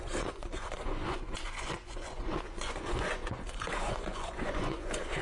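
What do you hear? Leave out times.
Close-miked shaved ice being bitten, chewed and squeezed by hand, a dense, continuous run of crisp crunches and crackles over a steady low hum.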